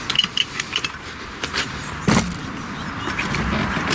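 Small clicks and light taps of hands handling a boxed model train set and its plastic box insert, with one sharper knock a little over two seconds in. A faint hiss grows in near the end.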